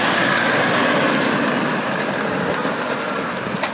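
A car driving slowly past on a wet road, its engine and tyre hiss loudest at first and fading steadily away as it moves off.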